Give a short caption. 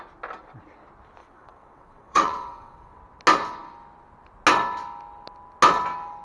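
Hammer blows on a steel HAKI scaffold part, knocking a tight-fitting piece into place.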